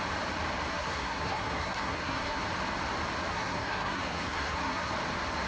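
Car air conditioning blowing steadily: a loud, even rush of air with a low hum beneath it.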